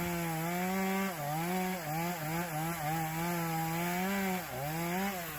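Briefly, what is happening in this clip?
Chainsaw cutting through a tree limb, its engine note dropping and picking back up over and over as the chain bites into the wood.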